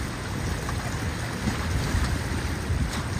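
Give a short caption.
Wind buffeting the microphone in gusts over the steady rush of choppy sea water; no distinct engine note stands out.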